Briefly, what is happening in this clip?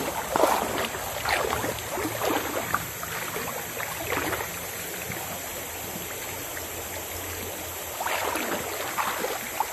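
Footsteps wading through a shallow, stony stream.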